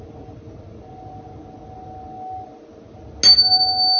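A 741 Hz tuning fork, the one used for the throat chakra, hums faintly as its ring dies away. Near the end it is struck again with a sharp clang and rings out with a clear tone and bright high overtones.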